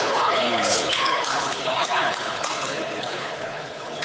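Table tennis ball clicking sharply off bats and table a handful of times at an uneven pace, over many overlapping voices of people talking in the hall.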